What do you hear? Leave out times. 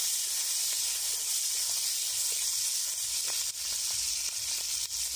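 Onion pieces sizzling steadily in hot oil in a steel kadai, stirred with a metal spatula that gives a few faint ticks against the pan.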